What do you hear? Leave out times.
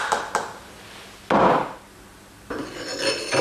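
Metal parts of a vintage Vespa rear shock absorber being handled.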